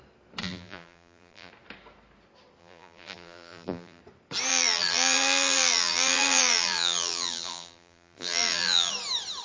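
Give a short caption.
A few knocks and clicks as the hand blender is handled and fitted together.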